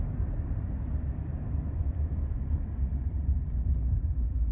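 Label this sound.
car traffic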